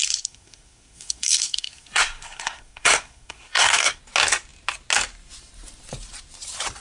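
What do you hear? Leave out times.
Small plastic dice clicking against each other and against a black plastic insert tray as they are set into its slots.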